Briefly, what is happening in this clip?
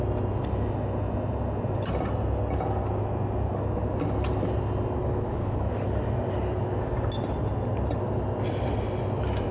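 Steel gearbox parts of a forklift differential, the ring gear, carrier and bearings, clinking lightly against each other and the housing as they are handled and fitted together: about a dozen short, scattered clinks over a steady low hum.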